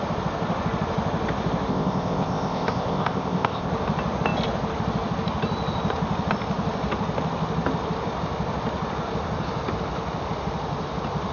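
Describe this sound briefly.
A 7¼-inch gauge miniature locomotive carrying its driver runs along the track and passes close by, with a rapid, steady beat and a few sharp clicks.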